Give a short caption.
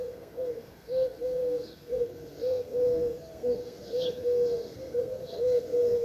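Eurasian collared dove cooing in a long run of short, low repeated notes.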